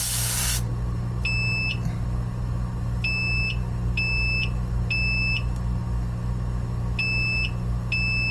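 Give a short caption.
Two short hisses of freeze spray.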